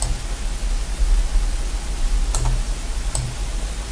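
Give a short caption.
Five scattered computer mouse clicks, short and sharp, over a faint steady low hum.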